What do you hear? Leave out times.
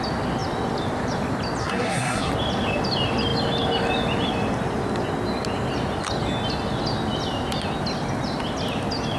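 A dense chorus of short, high bird chirps and twitters over a steady outdoor background hum.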